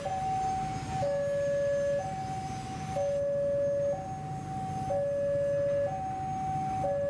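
Railway level-crossing warning alarm sounding a repeating two-tone high-low signal, each tone held about a second. It warns that the gates are closed and a train is about to pass.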